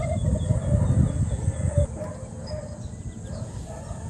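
Outdoor ambience: wind rumbling on the microphone, strongest in the first two seconds, with faint, scattered chicken calls in the distance.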